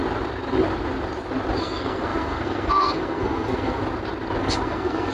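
Close-miked eating by hand: chewing and lip smacks, a few short wet clicks, the loudest about three seconds in, over a steady low background rumble.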